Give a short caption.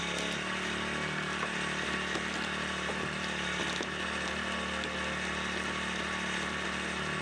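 Small gas engine of a Portable Winch capstan winch running steadily while it hauls a log up onto a trailer by rope.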